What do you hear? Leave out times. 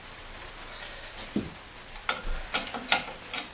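Irregular metallic clicks and taps from a hand-built steel rod and spring-scale rig being worked by hand with a metal tool, some in quick clusters, over a low steady hum.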